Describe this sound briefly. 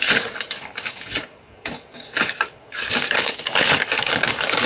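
Paper wrapping rustling and crinkling as a boxed utensil is handled and unwrapped, in irregular bursts with small clicks.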